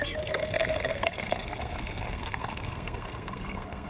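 Hot water poured in a steady stream from a stainless steel pot into a glass French press beaker, the note of the filling rising as the beaker fills, to preheat the press before brewing.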